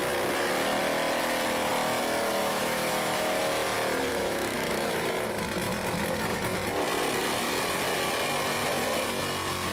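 Nitro-burning Top Fuel Harley drag bike's V-twin engine revving hard and loud during a burnout, the rear tyre spinning and smoking to heat it before a run; the pitch swells and dips with the throttle.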